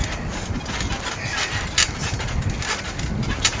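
A boy bouncing on a trampoline, heard close from the mat: a series of irregular thumps and sharp clicks from the mat and frame as he lands and pushes off.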